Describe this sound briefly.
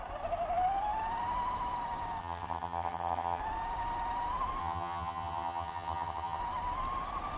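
Traxxas Stampede 4x4 RC truck's electric motor and gear drivetrain whining as it drives, heard from the onboard camera.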